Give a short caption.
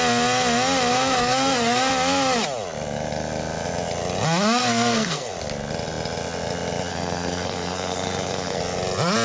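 Chainsaw cutting branches off a tree: a steady running sound.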